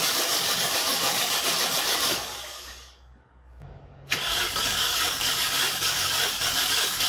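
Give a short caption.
Mini Cooper S R53's supercharged 1.6-litre four-cylinder being cranked over on its starter without firing, for a compression test.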